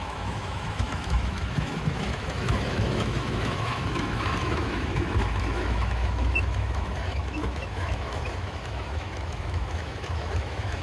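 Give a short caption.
Model trains running around a layout: a steady rumble of wheels on the track with motor hum and some clicks over the rails.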